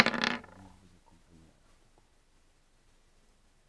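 Dice rolled onto a table: a brief clattering rattle of small hard objects, starting a moment in and lasting about half a second.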